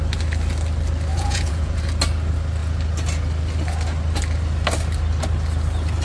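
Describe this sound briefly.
Steady low hum of a car's cabin, with scattered light metallic clicks and rattles from the wire crate and leash clip being handled.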